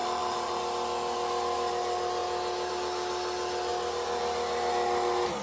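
Sun Joe SPX3000 electric pressure washer's motor and pump running with a steady whine under the hiss of soapy water spraying from the wand. About five and a half seconds in, the trigger is released and the motor winds down, its pitch falling away.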